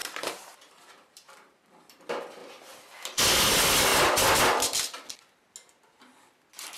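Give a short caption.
Cordless drill with a nut-runner extension driving sheet-metal screws into the flanges of a return-air drop, in about half a dozen short loud bursts with gaps between them; the work is fast-forwarded, so the sound is sped up.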